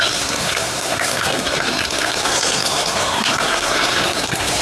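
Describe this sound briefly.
Battered twigim (Korean tempura) deep-frying in hot oil: a dense, steady sizzle full of small pops and crackles.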